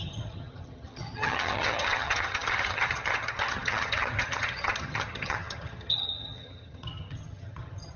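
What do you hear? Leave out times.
Gymnasium sound of a basketball game: a basketball bouncing on the hardwood floor with low thuds, under scattered voices of spectators and players in a large echoing hall.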